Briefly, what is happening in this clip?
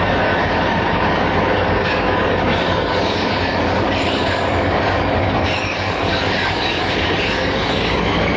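Freight train passing close at track speed.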